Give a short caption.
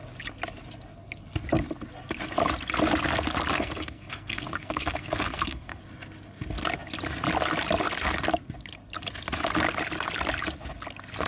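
Water sloshing, trickling and dripping as hands dip, squeeze and crumble a lump of soaked red dirt in a plastic tub of water, in irregular bursts with short pauses.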